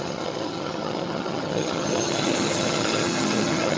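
Steady low background hiss with no distinct event, growing a little louder and brighter about halfway through.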